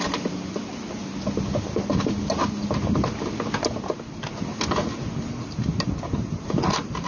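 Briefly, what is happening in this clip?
Scattered clicks, knocks and metallic clinks of an ignition coil, its mounting bracket and wiring connectors being handled and fitted by hand.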